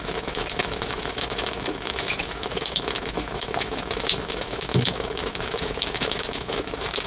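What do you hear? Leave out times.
Water simmering in a metal pot around a sealed plastic cup of tea: faint, irregular small crackles and pops over a low steady hum.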